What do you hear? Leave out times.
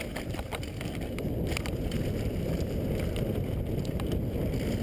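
Wind buffeting the microphone while a downhill mountain bike rolls fast over a dirt and gravel trail, a steady low rush with tyre noise underneath. A few sharp knocks and rattles from the bike come through over bumps.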